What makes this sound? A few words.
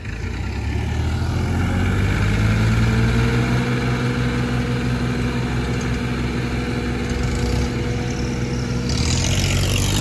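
tractor engine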